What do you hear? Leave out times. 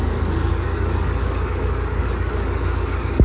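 Vacuum truck's engine running steadily under a steady hiss of water spraying from a hose.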